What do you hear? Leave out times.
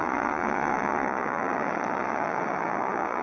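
Steady road traffic at a busy roundabout, cars passing close by.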